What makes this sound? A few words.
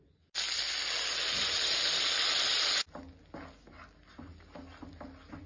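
spatula stirring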